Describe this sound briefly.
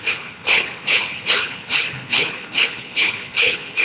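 Breath of fire.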